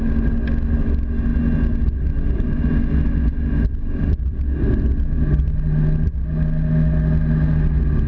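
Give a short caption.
Motorcycle engine running at road speed, with heavy wind rumble on the microphone.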